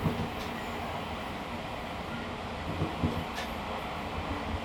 內獅村, Shihzih Township - Chu-Kuang Express
Chu-Kuang Express, Train in the mountains, Inside the train
Zoom H2n MS+XY
4 September 2014, 11:12